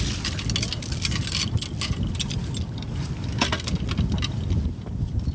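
Metal chain clinking and rattling over the boat's rail as a bottom-grab sediment sampler is lowered on it, over a continuous low rumble.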